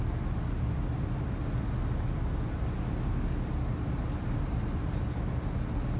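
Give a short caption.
Car ferry Calanthe Okushiri under way, heard on board: a steady low engine rumble with a faint constant hum, under an even rush of wind and water.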